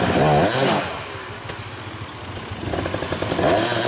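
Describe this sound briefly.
Trail motorcycle engines revving and running, the pitch rising and falling repeatedly.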